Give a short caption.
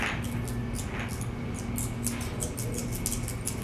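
Elastic bait thread being wound tight around a foam float on a J-hook: quick, faint scratchy ticks and a couple of short squeaks as the thread rubs and drags across the foam, over a steady low hum.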